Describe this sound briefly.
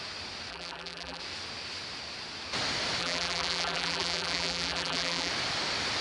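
Steady rushing of running water.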